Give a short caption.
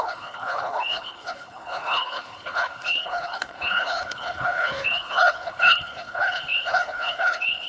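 Many Canada geese honking continuously, overlapping calls from several birds at once, as the flock contests nesting territory.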